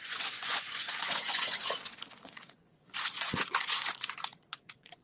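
Clear plastic film on a diamond painting canvas crinkling as it is handled. The crinkling comes in two stretches with a short pause about two and a half seconds in, followed by a few light clicks near the end.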